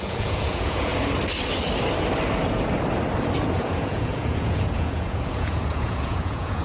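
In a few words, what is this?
outdoor noise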